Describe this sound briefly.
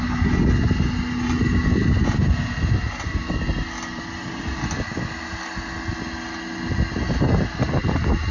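A motor runs steadily under the whole stretch, with a constant high whine and a lower hum, and irregular low thumps and rumbles over it.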